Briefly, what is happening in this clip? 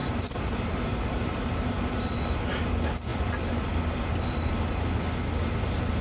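A cricket trilling steadily at a high pitch, over a low steady hum, with a few faint ticks.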